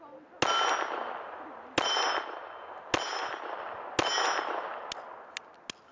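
Four .22 LR shots from a Taurus PT22 Poly pistol about a second apart, each followed by the long ringing of a steel target plate being hit. A few lighter clicks follow near the end.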